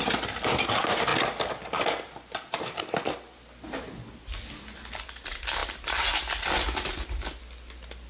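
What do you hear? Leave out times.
Panini Prizm football card hobby box being opened and its foil packs torn open: crinkling and tearing of the wrappers.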